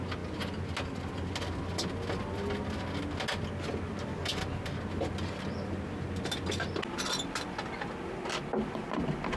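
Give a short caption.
Skewers being pushed and twisted through rigid foam board.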